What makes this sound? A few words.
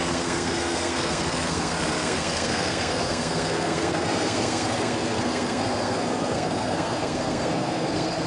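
crowd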